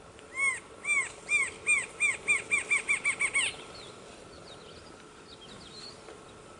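Rufous-winged antshrike (Thamnophilus torquatus) singing: a run of about a dozen arched notes that comes faster and faster, starting about half a second in and lasting about three seconds.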